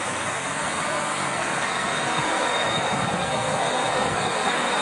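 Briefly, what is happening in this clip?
Jet engines of an Airbus A330-202 running at low taxi thrust.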